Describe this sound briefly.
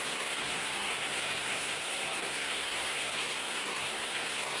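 Steady rain falling on garden foliage and roofs: an even hiss of many drops.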